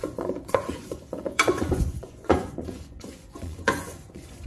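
Wooden spatula stirring and tossing sliced bell peppers and green beans in a frying pan, with about six irregular knocks and scrapes of the spatula against the pan.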